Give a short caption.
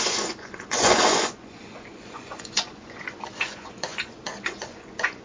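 Close-miked eating.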